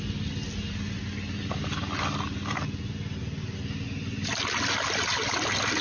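A few light clicks of small plastic toy cars being picked up, then, from about two-thirds of the way in, water splashing and sloshing as a toy is scrubbed by hand in a basin of muddy water. A steady low hum runs underneath.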